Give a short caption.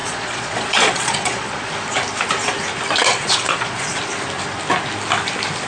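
Puppies eating from stainless steel food bowls, the bowls clinking and rattling in scattered knocks against their wooden stand.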